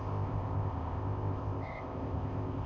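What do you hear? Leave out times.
Wind rushing over the helmet-camera microphone in flight, swelling in two gusts. Over it, a BlueFly flight variometer sounds.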